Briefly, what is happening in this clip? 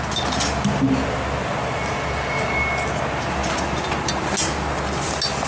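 Scattered metallic clicks and clinks from a chinchilla's wire-mesh cage and metal food bowl as the animal moves about, over a steady background hiss.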